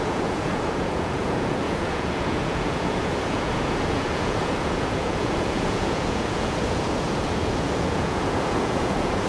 港仔, 海墘路 Manzhou Township - Behind the seawall
Behind the seawall, Bird call, Sound of the waves, Wind noise
Zoom H2n MS+XY